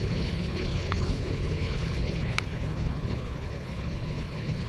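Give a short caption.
Steady low rumble of road traffic, with a few sharp clicks.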